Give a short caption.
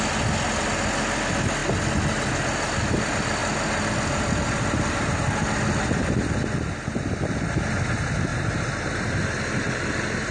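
Big farm tractor's diesel engine running steadily close by.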